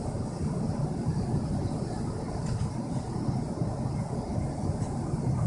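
Steady low drone inside the cabin of a Boeing 777-300ER in flight: the even rumble of engines and rushing air heard from a passenger seat.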